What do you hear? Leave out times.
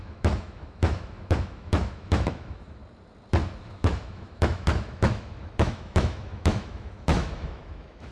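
Daytime fireworks.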